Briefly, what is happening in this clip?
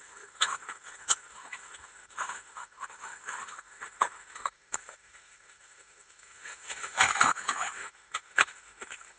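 Eating sounds: a spoon clicking and scraping on a metal plate of noodles, in irregular bursts with short pauses between.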